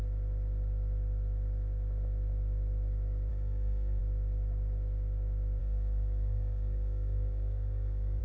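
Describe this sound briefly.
Steady electrical hum of running aquarium equipment, unchanging throughout.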